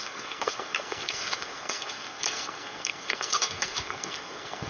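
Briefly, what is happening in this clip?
Irregular light clicks, knocks and scrapes of utensils against dishes, some louder than others.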